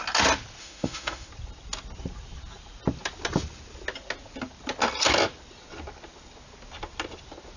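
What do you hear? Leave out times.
Telescopic aluminium legs of a plywood camp kitchen box being extended and locked in place with their knobs.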